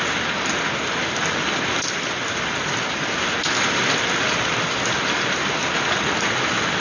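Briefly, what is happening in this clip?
Steady rain falling into standing water on pavement: an even hiss of drops.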